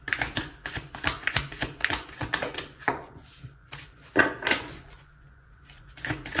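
A deck of tarot cards being shuffled by hand: rapid runs of papery clicks and snaps, pausing briefly about halfway through and picking up again near the end.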